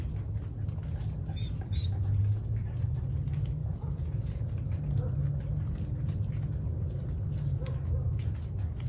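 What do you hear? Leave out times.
Night insects, crickets or the like, trilling in a continuous chorus as one steady high-pitched tone, over a low rumble.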